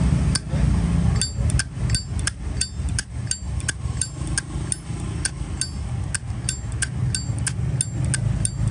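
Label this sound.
lighter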